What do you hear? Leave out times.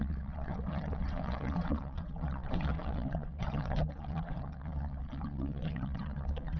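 River water sloshing, splashing and gurgling around a camera held half-submerged at the surface, with many short splashes, over a steady low hum.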